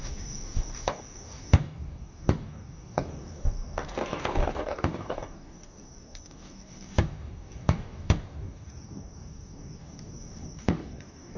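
Aerial fireworks shells bursting: about a dozen sharp bangs at irregular intervals, with a dense crackling stretch about four seconds in. A steady high insect drone runs underneath.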